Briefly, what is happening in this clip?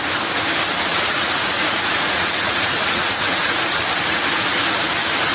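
Heavy rain pouring down, with storm runoff washing over gravel ground; a steady, loud hiss of falling and running water.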